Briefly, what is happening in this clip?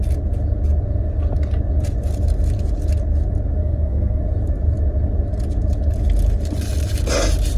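Steady low rumble of a running car heard inside the cabin, with light crackles and rustles of a rolling paper being handled and twisted while a joint is rolled.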